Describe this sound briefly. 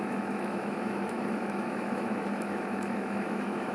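Braising liquid gently simmering in a slow cooker around a beef pot roast.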